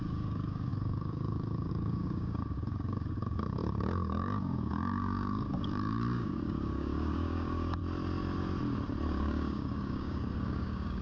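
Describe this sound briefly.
ATV engine running under throttle on a dirt trail, its pitch rising and falling as the rider works the throttle, with some rattle from the machine over the rough ground.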